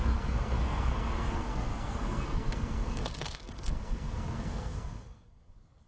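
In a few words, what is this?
vehicle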